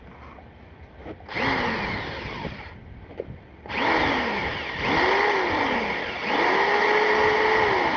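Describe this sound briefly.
Cordless drill-driver boring a hole through the steel blade of a kitchen meat hatchet-hammer held in a vise. The motor whines up and stops in several short bursts.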